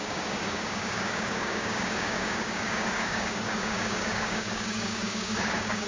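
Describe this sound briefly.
The FPV drone's electric motors and propellers hum steadily, heard from its onboard camera, with wind noise rushing over the microphone and swelling now and then.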